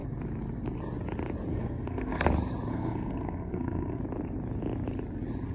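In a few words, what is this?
cat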